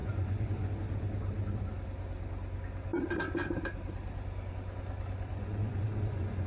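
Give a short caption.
Milk being poured from a steel mug into a large iron kadhai, in two long pours.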